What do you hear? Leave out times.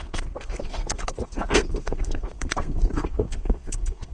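Close-miked wet mouth sounds of eating soft cream mousse cake: lip smacking and sticky chewing, with many quick irregular clicks.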